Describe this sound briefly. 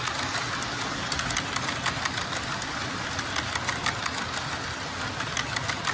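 HO scale model train rolling past: small metal wheels running and clicking steadily over the track, over a low engine-like hum.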